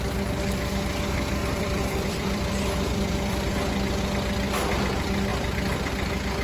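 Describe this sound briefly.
Truck engine idling steadily, a constant low hum.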